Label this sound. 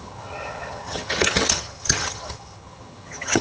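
hand saw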